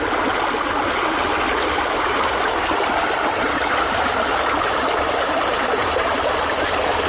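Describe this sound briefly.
Shallow rocky stream rushing and splashing over stones in small cascades: a steady, unbroken rush of water.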